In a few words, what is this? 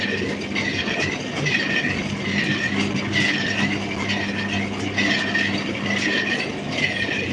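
mechanical squeak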